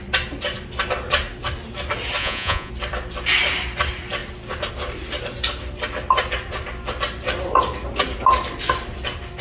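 Wooden pestle pounding papaya salad in a clay mortar: a steady run of knocks, about two to three a second, with a sharper, louder clack near the end.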